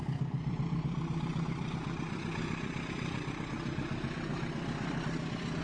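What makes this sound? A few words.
diesel locomotive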